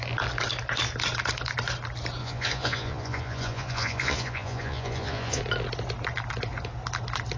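Cat eating dry kibble mixed with wet food from a plate: a quick run of sharp crunches in the first two seconds, then sparser, softer chewing.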